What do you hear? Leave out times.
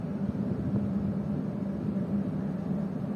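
Steady drone of a ship's engines and machinery, a constant low hum under a continuous rushing noise.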